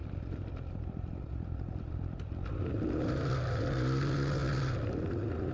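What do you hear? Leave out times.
A vehicle driving.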